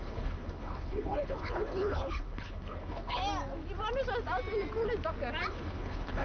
german speaking young ladies - try to catch photo with RA